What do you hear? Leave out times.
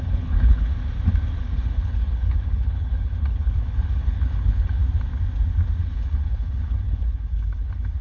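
1991 Isuzu Trooper driving, heard from inside the cab: a steady low rumble of engine and road noise.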